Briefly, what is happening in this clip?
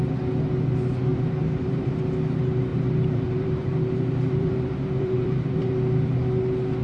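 Steady cabin hum of a parked Airbus A319 before engine start, from the auxiliary power unit and air-conditioning packs. It is a low, even rumble carrying a few steady tones.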